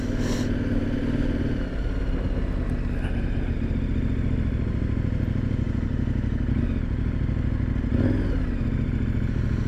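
KTM 1090 R's V-twin engine running steadily at low road speed.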